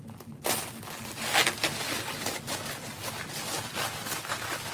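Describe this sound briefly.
Plastic bubble wrap and air-cushion packing crinkling and rustling as it is pulled off and bunched up by hand.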